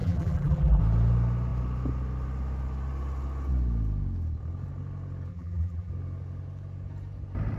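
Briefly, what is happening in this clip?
Engine of a custom-built off-road FSO Polonez 4x4 running as the car crawls over rough ground, its note rising and falling with the throttle.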